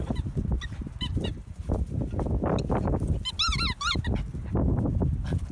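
Shih Tzu mouthing a squeaky rubber ball, giving a few high, wavering squeaks a little past the middle. Rustling and thumps of movement run throughout.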